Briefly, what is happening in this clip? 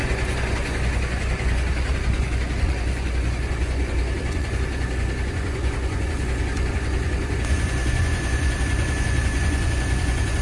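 Heavy diesel engine working under load as a stuck truck is pulled out.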